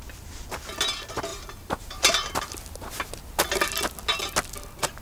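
A rapid, irregular series of sharp clicks and clinks, with louder crunching bursts about a second in, just past two seconds and around three and a half seconds, over a steady low rumble.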